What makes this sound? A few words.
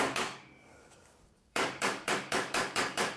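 hammer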